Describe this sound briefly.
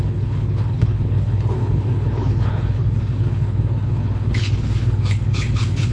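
Hairspray being sprayed onto hair.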